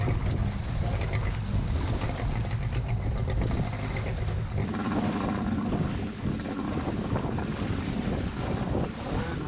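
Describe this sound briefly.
Wind buffeting the microphone over the two-stroke engine of a 1997 Sea-Doo GS personal watercraft pulling away across the water, its engine pitch rising and falling with the throttle.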